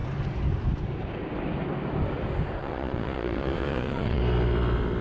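Motor scooter engine approaching and passing close by, swelling to its loudest about four seconds in and then dropping slightly in pitch as it goes past, over a steady wind rumble on the microphone.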